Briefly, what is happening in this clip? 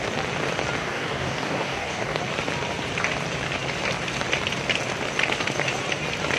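Rain falling steadily.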